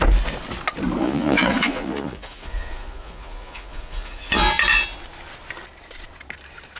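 Wooden poles knocking and clacking together as they are handled and fitted, with a sharper, ringing clack about four and a half seconds in.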